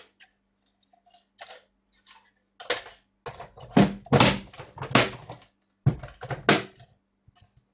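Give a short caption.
Plastic case of a Tektronix TDS 210 oscilloscope being handled and closed up: a run of irregular knocks and clunks as the housing halves are set together and the unit is turned over, with a short scraping rustle shortly before the last two loud clunks.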